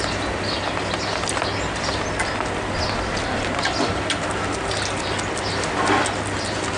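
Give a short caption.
Birds chirping and a dove cooing over a steady background hiss, with scattered short clicks from people eating with their hands, chewing crispy fried salmon and sticky rice.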